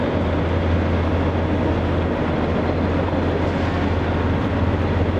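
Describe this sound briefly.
Steady drone of heavy diesel construction machinery, a constant low hum under a dense noise, with no distinct knocks or impacts.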